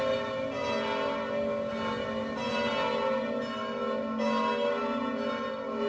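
Church bells ringing, a new stroke about once a second over the long, overlapping ring of the earlier ones.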